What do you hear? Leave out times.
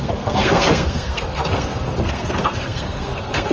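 Small boat on open sea: water washing and slapping against the hull in irregular splashes over a steady low rumble, with wind buffeting the microphone.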